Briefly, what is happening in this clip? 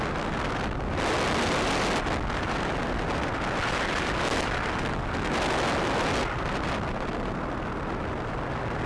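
Heavy wind rushing over the microphone of a camera mounted on a hang glider's upright in flight.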